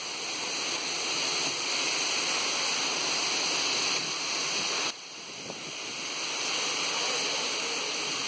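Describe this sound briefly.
Cyclone-force wind blowing through coconut palms and buffeting the microphone in a loud, steady rush.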